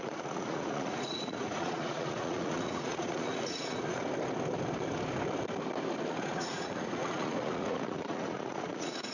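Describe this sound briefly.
Diesel locomotive hauling a train, heard from an open window just behind it.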